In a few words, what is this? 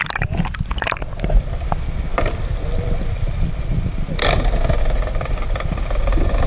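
water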